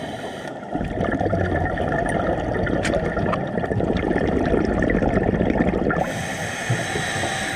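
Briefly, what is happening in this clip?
Underwater noise of a scuba diver breathing through a regulator.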